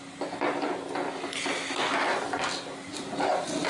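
A small screwdriver and an ultrasonic sensor in its plastic mount being handled and put down on a tabletop: a few light clicks and knocks with some rubbing, the sharpest knock about two seconds in.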